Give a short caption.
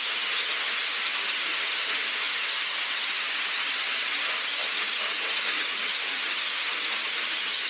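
A loud, steady hiss with a faint steady hum tone running through it.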